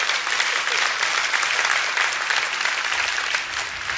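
Large seated audience applauding, a dense patter of many hands that thins out near the end.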